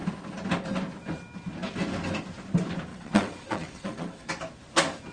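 Clicks, knocks and rustling of cable and bedding as ECG monitor leads are attached to a patient-simulator manikin, over a steady low hum.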